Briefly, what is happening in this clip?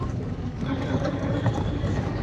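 Road traffic: vehicle engines running steadily with continuous street noise.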